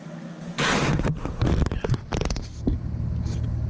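Close-up handling noise from a bicycle helmet and its plastic straps and buckle. A sudden loud rustle comes about a second in, then a run of irregular clicks and knocks, over a low steady rumble.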